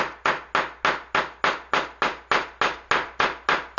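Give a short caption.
Claw hammer pounding a leaf through a paper towel onto paper on a cutting mat.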